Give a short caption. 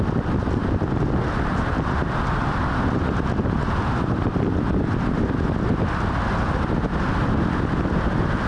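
Steady road and wind noise of a car driving at speed: a constant rush of tyres and air.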